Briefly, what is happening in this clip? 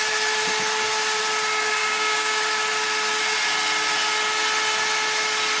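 Corded electric drill with a hole saw running at speed with a steady whine.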